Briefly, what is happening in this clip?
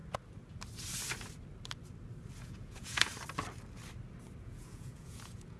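Handling noise: a few short rustles and clicks as the paper drawings and the pen are moved about.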